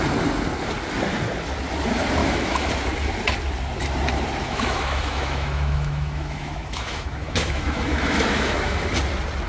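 Small waves washing onto a pebble beach, with wind on the microphone and a few sharp clicks.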